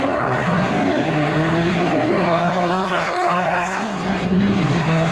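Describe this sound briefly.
Several autocross buggy engines racing on a dirt track at once, their pitches repeatedly climbing and dropping as they rev up and back off through the corners.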